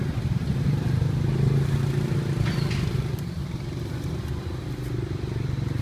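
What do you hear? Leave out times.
Street traffic with a motorbike engine running close by.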